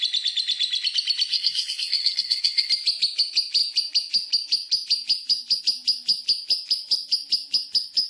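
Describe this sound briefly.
Lovebird's ngekek.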